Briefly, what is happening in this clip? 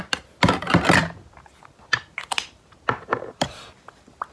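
Close-up handling sounds from a lipstick and a compact mirror.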